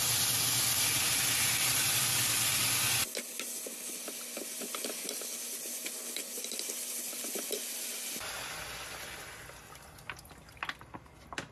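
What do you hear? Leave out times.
Food cooking in a wok, in several short clips.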